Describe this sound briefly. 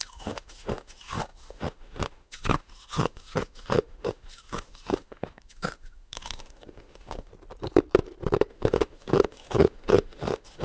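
Crushed ice being bitten and chewed right at a clip-on microphone.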